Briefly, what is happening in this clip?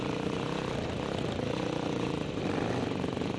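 Dirt bike engine running under changing throttle, its pitch rising and falling repeatedly as the rider revs and eases off.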